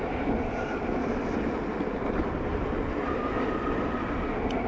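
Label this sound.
e-bike ride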